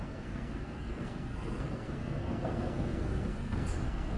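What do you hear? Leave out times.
City street traffic.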